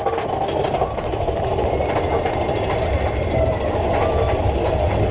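Big Thunder Mountain Railroad mine-train roller coaster running along its track, heard from a rider's car: a steady low rumble of the train with clattering from the wheels on the rails.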